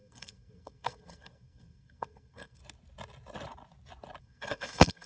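Handling noise of a phone camera rubbing and knocking against dirt, dry debris and wire: scattered scrapes, crunches and small clicks, with one sharp knock about five seconds in.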